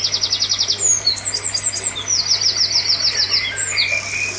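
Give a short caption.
Songbirds chirping and singing.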